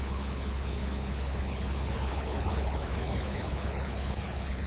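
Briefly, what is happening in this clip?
Powerful water jets of a drive-through vehicle wash spraying against a truck with a steady rushing hiss.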